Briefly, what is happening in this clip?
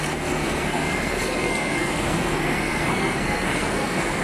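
Truck-mounted borewell drilling rig running continuously and loudly, a steady engine and machinery noise. Its tone shifts a few times.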